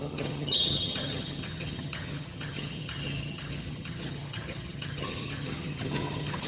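Badminton court sounds echoing in a large hall: brief high-pitched squeaks of court shoes on the floor, several times, over a run of sharp knocks of play.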